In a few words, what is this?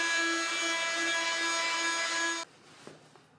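power tool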